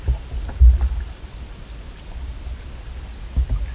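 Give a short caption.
Water slapping and knocking against a plastic kayak hull as it glides, heard as irregular low thumps.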